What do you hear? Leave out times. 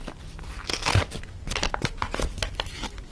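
A small paper packet being torn open by hand.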